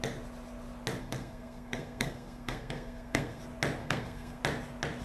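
Chalk writing on a blackboard: a string of faint, short taps and scrapes, roughly two or three a second, as letters are formed, over a faint steady hum.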